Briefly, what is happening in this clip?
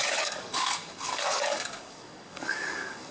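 Metal hand tools clinking and scraping in three bursts.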